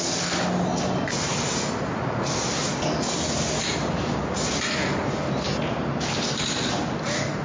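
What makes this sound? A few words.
spray paint can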